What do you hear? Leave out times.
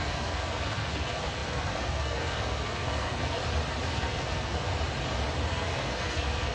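Natural gas jetting under pressure from a ruptured pipeline.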